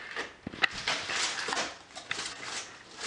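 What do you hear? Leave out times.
A crumpled ball of paper being pulled open and flattened by hand, crinkling and crackling in irregular bursts with a few sharp snaps.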